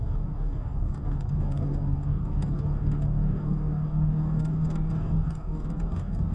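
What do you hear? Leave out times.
Inside the cab of a UAZ Bukhanka van on the move.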